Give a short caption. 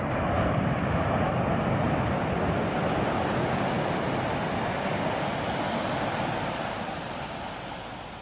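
Ocean surf washing up a beach: a steady rush of breaking waves and foam.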